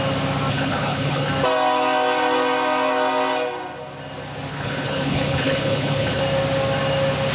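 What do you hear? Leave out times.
Tacoma Rail diesel locomotives working hard up a steep grade in full throttle (notch 8), a steady engine drone.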